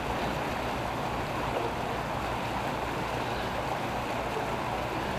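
Floodwater of a creek rushing steadily through and out of a concrete storm-drain culvert, a constant hiss of flowing water with no change in level.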